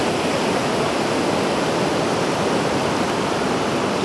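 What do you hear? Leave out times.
Shallow water rushing steadily over sand where it runs into the ocean, a constant even wash of flowing water.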